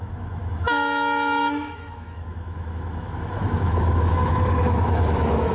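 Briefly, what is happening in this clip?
WDP-4D diesel locomotive's horn sounding two blasts.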